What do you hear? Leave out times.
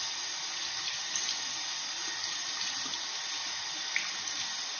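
Bathroom tap running steadily into a sink while a skincare product is rinsed off the face by hand.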